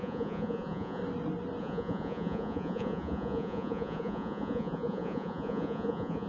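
Metro train running, heard from inside the passenger car: steady rumbling running noise with a constant mid-pitched hum.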